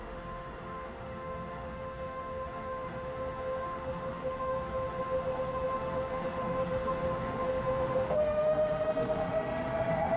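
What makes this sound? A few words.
electric train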